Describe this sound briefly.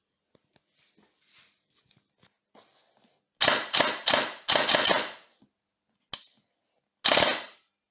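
Systema PTW M4-A1 airsoft rifle firing short bursts through its rewound, rebalanced Etiny motor, on an 11.1 V lipo with an M120 cylinder.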